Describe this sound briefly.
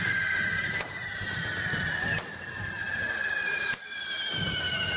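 Hand-held pyrotechnic fountains spraying sparks with shrill whistles, several at once, each slowly falling in pitch, over a fizzing hiss. A few sharp cracks cut in.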